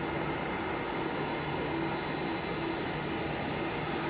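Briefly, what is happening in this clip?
Steady drone of aircraft engines.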